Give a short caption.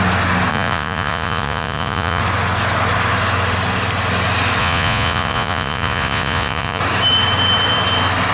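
JCB Fastrac 3200 tractor's diesel engine running steadily under load as it pulls a round baler through oat straw, growing slowly quieter as it moves away.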